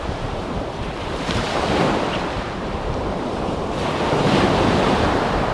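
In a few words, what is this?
ocean waves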